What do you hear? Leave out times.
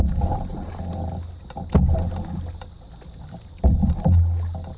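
Canoe being paddled.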